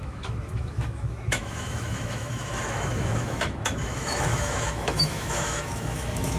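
Large steel crawfish-boil pot at a rolling boil, a steady low rumble from its burner and boiling water, with a few sharp clicks.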